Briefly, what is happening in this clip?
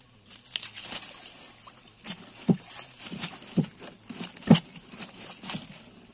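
Water sloshing and splashing around a small wooden canoe as it is paddled and pulled along through branches.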